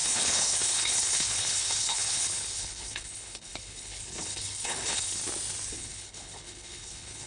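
Marinated quail breasts sizzling on a hot barbecue grill, loudest in the first seconds and fading away, with a few light clicks.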